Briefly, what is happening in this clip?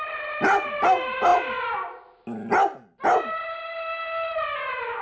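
Recorded animal sounds played from a loudspeaker as a wild boar scarer.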